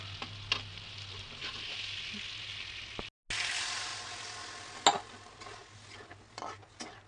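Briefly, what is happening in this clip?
Paneer cubes and green peas frying and sizzling in a kadai while a spatula stirs and scrapes against the pan with frequent sharp clicks.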